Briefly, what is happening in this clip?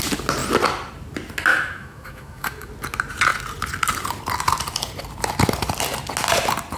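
Thin clear plastic container crinkling and crackling in irregular bursts as it is squeezed to push out slime.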